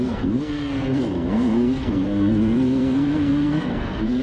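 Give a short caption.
Two-stroke enduro motorcycle engine being revved hard, its pitch rising and falling over and over as the throttle is worked.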